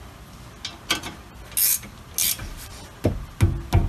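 Hands and a tool working on a rear disc brake caliper assembly: a few short metallic scrapes and rubs, then three dull knocks in the second half, the last one the loudest.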